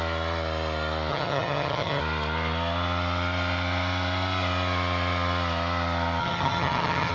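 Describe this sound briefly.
Minos walk-behind rotary tiller's small air-cooled Campeon engine running steadily under load as its tines churn dry, stony soil.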